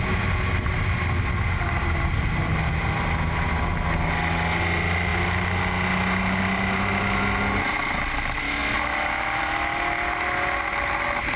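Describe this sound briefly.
BMW M3 E46's straight-six engine driven hard on a race track, the note climbing and dropping as it revs through the gears.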